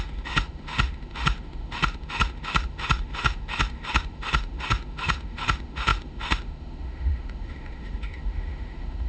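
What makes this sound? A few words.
airsoft gun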